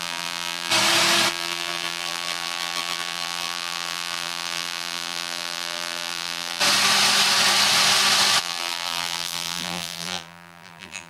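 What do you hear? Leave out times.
Metal lathe running steadily while an end mill held in a drill chuck on the tool post trims a knife pivot pin held in a collet block.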